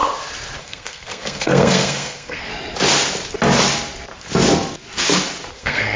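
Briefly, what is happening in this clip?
A shovel scooping old wood-shaving bedding and dumping it into a plastic garden cart, with about five sharp knocks of the shovel against the cart.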